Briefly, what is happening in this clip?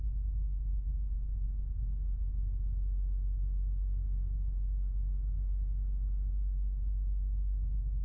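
Semi-truck's diesel engine and drivetrain running in a steady low rumble, heard from inside the cab while driving at low speed.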